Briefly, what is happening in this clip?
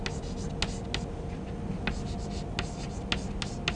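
Chalk writing on a chalkboard, faint.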